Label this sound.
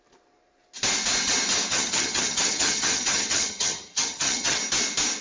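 hammer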